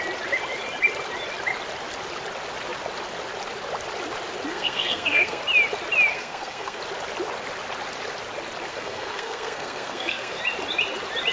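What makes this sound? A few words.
bird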